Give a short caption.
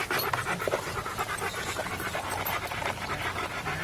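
Dog panting.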